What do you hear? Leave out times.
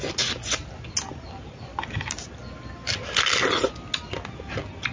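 Close-up eating sounds: cooked crab shell cracked and meat pulled apart by hand, with chewing, mouth clicks and finger sucking. Many short clicks throughout.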